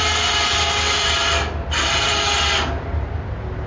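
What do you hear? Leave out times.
Battery-powered electric winch of a pickup-truck boat loader hoisting a dinghy.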